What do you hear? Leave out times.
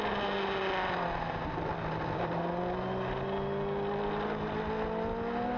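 Motorcycle engine heard from an onboard camera on track, its pitch dropping and climbing repeatedly as the bike slows for bends and accelerates out of them.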